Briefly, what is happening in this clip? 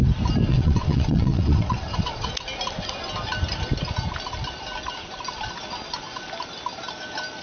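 Many cowbells on a herd of grazing cattle ringing and clanking irregularly, with overlapping tones.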